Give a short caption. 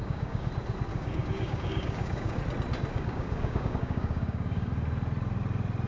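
Steady engine and road rumble of a vehicle driving through city traffic, with a few faint short high tones here and there.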